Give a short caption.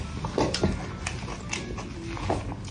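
A person chewing chicken lo mein close to the microphone: wet mouth clicks and chewing.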